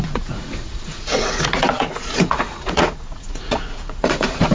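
Handling noise from a foam RC model plane being turned upside down on a workbench: soft rubbing and scattered light knocks and clicks, the sharpest about three seconds in.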